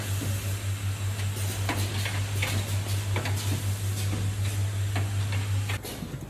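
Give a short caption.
Factory machinery.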